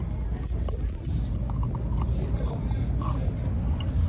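Pit bull puppy gnawing on a chew bone: irregular small clicks and crunches of teeth scraping and biting the bone.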